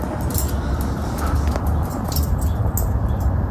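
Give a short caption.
A small dog trotting on concrete: irregular light clicks and jingles from its claws and collar tags.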